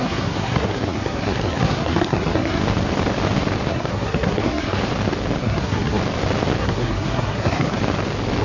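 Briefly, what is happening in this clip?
Steady hiss and low hum of an old analog film soundtrack, with no distinct sound events.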